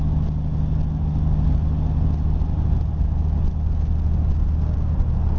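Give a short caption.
Vehicle engine and exhaust droning steadily at highway cruising speed, heard from on board, with tyre and road noise underneath.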